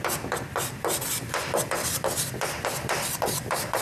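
Chalk writing on a chalkboard: a run of quick, sharp chalk taps and scrapes, about three or four strokes a second.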